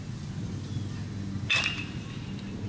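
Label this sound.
baseball bat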